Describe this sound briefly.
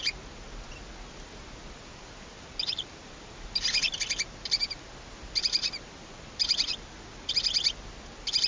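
Barn owl calls.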